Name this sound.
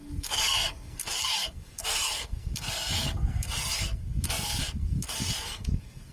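chainsaw file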